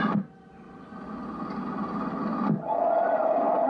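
Children's voices from an old home video, heard through a TV speaker, break off abruptly at an edit. Faint hiss follows and slowly grows louder. A click near three seconds in is followed by a long held note in a voice.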